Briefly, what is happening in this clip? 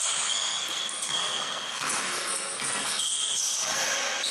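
Basketball sneakers squeaking on a wooden sports-hall floor during play, many short high squeaks one after another, with a basketball bouncing among them.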